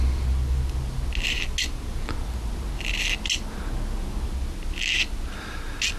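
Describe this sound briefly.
Thin wire needle scraping through the holes of a small brass carburettor jet to clear dirt from them: about eight short scratchy strokes, often in pairs, over a low background rumble.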